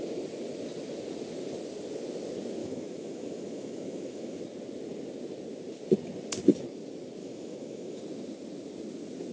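Steady hiss and static from an open microphone on a video call, with three brief clicks about five and a half seconds in.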